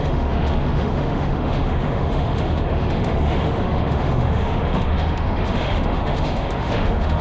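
Cabin of a MAN Lion's City G articulated city bus under way: the engine and drivetrain running with a steady low hum over road noise, with frequent small rattles and clicks from the bus's fittings.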